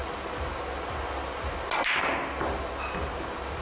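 Cue tip striking the cue ball on a carom billiards table about two seconds in, followed at once by a sharp ball-on-ball click and a few fainter ball knocks as the balls travel. The shot was struck with a little too much force, so the angle did not come down.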